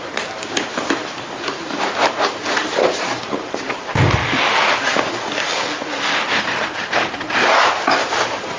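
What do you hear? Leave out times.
Handling noise from a plastic Kangoo Jumps rebound boot: rubbing, scraping and small clicks as its buckles and straps are worked.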